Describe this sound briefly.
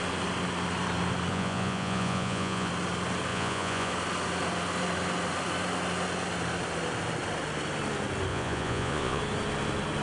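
Diesel farm tractor engine running steadily under load while its rear rotavator churns mud and water in a flooded rice paddy.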